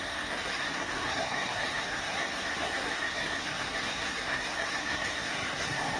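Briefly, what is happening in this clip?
Diesel engine of a Grove mobile crane running steadily while it lifts a precast concrete stair flight.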